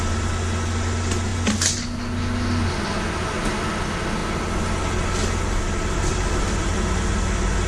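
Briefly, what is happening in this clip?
Bus engine and drivetrain running steadily on the move, heard inside the bus from the upper deck, with a constant high whine over the low engine hum.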